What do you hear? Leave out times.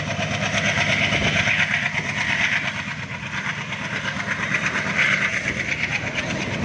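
WDG-3A Alco diesel locomotive accelerating a passenger train away.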